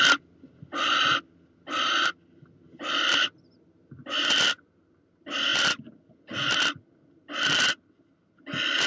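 Barn owls making harsh, rasping hiss calls of about half a second each, repeated roughly once a second.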